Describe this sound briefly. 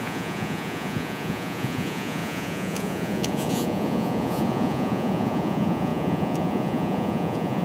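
Steady low rumble of a vehicle driving slowly over a dirt road, heard from inside the cab.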